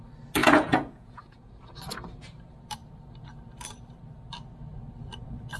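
Metal hand tools being handled: a short clatter about a second in, then scattered light metallic clicks and clinks, about two a second.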